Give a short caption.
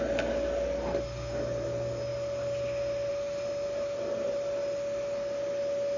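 Canister vacuum cleaner running, a steady motor drone with one pitched tone, as its floor nozzle is worked over carpet.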